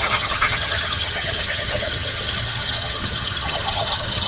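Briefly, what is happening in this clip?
Toothbrush scrubbing teeth in irregular scratchy strokes.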